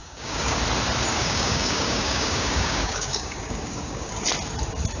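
Rustling of dry long grass and scrub as someone walks through it, starting suddenly just under half a second in and easing off after about three seconds, with one sharp click about four and a half seconds in.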